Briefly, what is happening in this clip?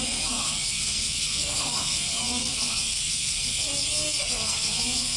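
A chorus of cicadas buzzing loudly and steadily, with a fast even pulsing, and people talking faintly underneath.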